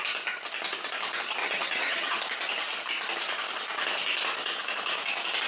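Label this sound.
cocktail shaker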